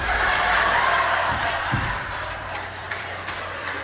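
Audience laughing, swelling within the first second and then dying away over the next few seconds.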